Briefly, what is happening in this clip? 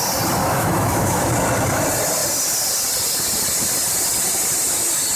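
Jet dragster's turbine engine running with a steady whine and hiss.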